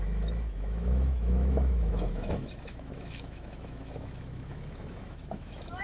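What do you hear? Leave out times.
WWII-style Jeep engine running as the vehicle drives slowly over a rough dirt track.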